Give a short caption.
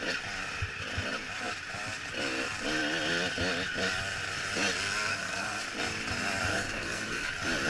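Dirt bike engine revving up and down continuously as it is ridden over rough trail, heard from a helmet-mounted camera, with frequent knocks and rattles from the bumps.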